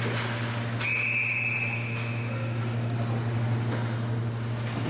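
A hockey referee's whistle blown once, a single steady high tone lasting about a second, starting about a second in, signalling a stoppage in play. A steady low hum runs underneath.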